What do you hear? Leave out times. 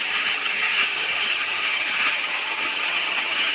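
Butterfly electric mixer grinder running steadily, its steel jar grinding coconut, onion and spice powders with water into a wet masala paste.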